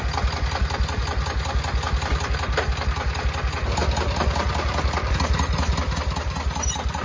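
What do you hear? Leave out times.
Diesel engine of a công nông three-wheeled farm truck running with a fast, even chugging beat.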